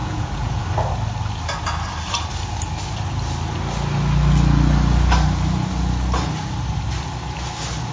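Chicken deep-frying in a wok of bubbling oil, with a metal slotted skimmer clinking against the pan several times as the pieces are stirred. A low rumble runs underneath and swells about three and a half to four and a half seconds in.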